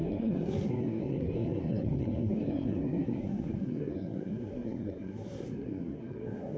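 Gas forge burner running: a steady low rushing noise that drops a little in level about three and a half seconds in.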